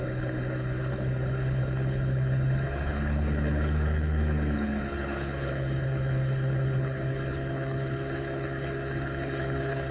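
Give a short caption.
Outboard jet motor driving an inflatable boat under way.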